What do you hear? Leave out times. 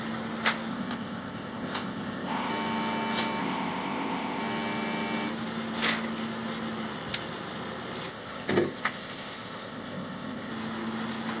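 Shinohara 52 offset printing press humming steadily while a printing plate is mounted, with scattered clicks and metal knocks of the plate and guards.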